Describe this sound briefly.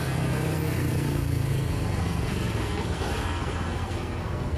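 Low, steady engine rumble of passing road traffic.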